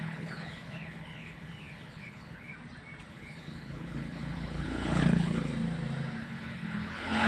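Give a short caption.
Motorbikes and other traffic passing one after another, four passes that each swell and fade, heard from inside a stopped car over a steady low hum.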